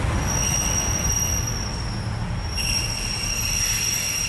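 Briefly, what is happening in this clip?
Class 142 Pacer diesel multiple unit pulling into the platform, its running gear rumbling steadily.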